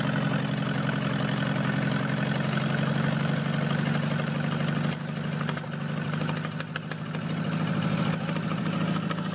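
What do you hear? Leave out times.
An old tractor engine running hard at high throttle, its pitch wavering as the rear wheels spin in snow.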